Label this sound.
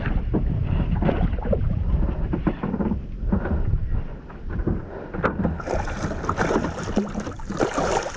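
fish splash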